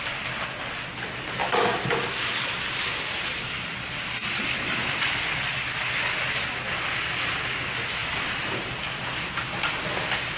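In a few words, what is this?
background noise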